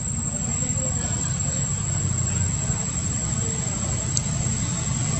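Steady high-pitched drone of insects, a single unbroken tone, over a low background rumble, with one short click about four seconds in.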